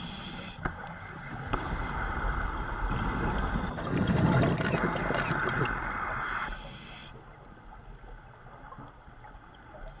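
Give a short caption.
Underwater scuba breathing.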